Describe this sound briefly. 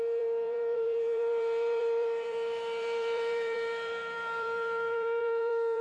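ASC RM-127 tornado siren sounding its steady Alert signal.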